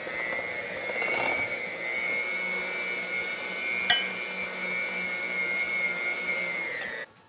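Hamilton Beach electric hand mixer running at a steady speed, its beaters working flour into thick cookie dough in a glass bowl; the motor's whine holds even, then cuts off about seven seconds in. A single sharp click sounds about three and a half seconds in.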